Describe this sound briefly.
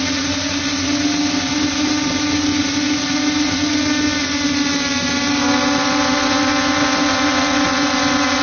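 DJI F550 hexacopter's brushless motors and propellers running steadily in flight, heard close up from the onboard camera, with a thin steady high whine over the drone.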